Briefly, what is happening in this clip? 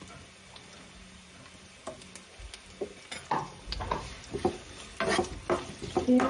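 Food frying in a pan.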